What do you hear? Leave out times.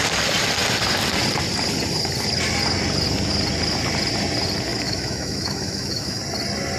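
Steady chorus of crickets and other insects.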